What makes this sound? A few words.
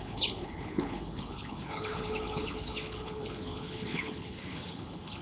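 birds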